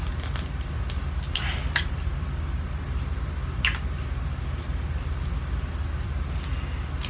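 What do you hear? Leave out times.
Scattered light clicks and rustles of paper cards and small plastic slime containers being handled, over a steady low hum.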